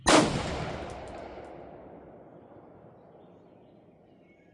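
A single shot from an AR-15 rifle chambered in 5.56x45 NATO, about a third of a second in, followed by its echo fading away over the next few seconds.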